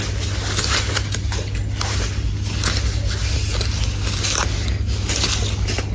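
Coats on hangers being pushed along a clothing rail by hand: irregular clicks of the hangers and rustling of the coat fabric, over a steady low hum.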